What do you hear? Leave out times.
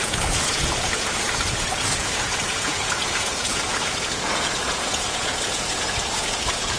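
Soft crackly rustling of feathers and skin as a teal's breast is torn open by hand, over a steady hiss.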